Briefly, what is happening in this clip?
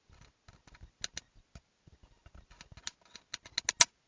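Kitchen knife chopping red onion on a wooden chopping board.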